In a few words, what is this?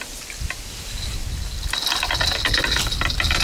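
rustling grass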